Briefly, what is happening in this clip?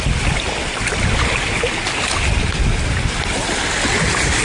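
Wind buffeting the microphone in an uneven low rumble over small waves washing at the shoreline, with a few faint ticks.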